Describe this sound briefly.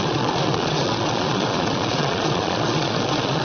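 Applause: many people clapping together, dense and steady.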